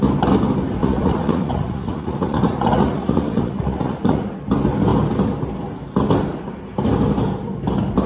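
Fireworks going off: a dense run of bangs and crackles, with sudden louder bangs about six and seven seconds in.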